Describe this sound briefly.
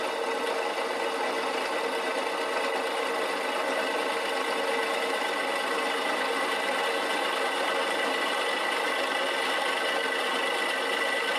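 Drill press driven by a 380 V three-phase induction motor wired in star on 220 V, its 13 mm twist drill cutting into steel under hard feed pressure. The motor's steady hum is joined by a cutting noise that builds steadily louder as the bit bites in.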